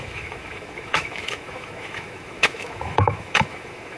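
Machete chopping into the husk of a young coconut: about six sharp chops at uneven intervals, three of them in quick succession near the end.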